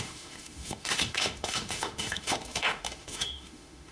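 A deck of tarot cards being shuffled by hand: a quick run of soft card slaps and flicks that starts about a second in and stops shortly before the end.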